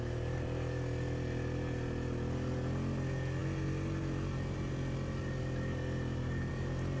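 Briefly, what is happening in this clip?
ATV engine running under throttle on a rocky dirt trail, its pitch rising and falling as the rider works the throttle.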